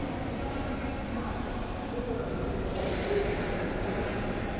Oldenburg Hbf - main station, hall ambience
Oldenburg Hbf, main station, hall ambience
(Sony PCM D50, DPA4060)
Oldenburg, Germany, 14 September, ~14:00